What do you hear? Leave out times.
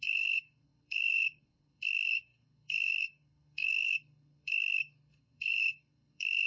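Broad-winged tree cricket (Oecanthus euryelytra) singing at 22 °C.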